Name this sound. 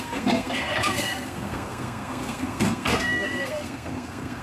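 bus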